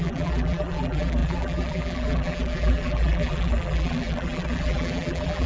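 PeruRail passenger train standing at the platform with its diesel engine idling: a steady low rumble with a faint steady hum above it.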